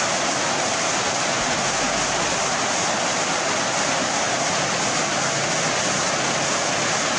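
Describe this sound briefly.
Water pouring over a low concrete weir: a steady, continuous rush with no let-up.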